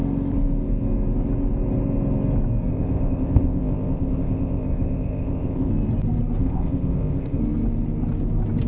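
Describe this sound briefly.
JCB Hydradig wheeled excavator's diesel engine running steadily under load, heard from inside the cab.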